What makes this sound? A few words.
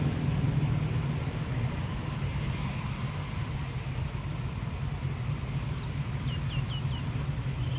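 jet aircraft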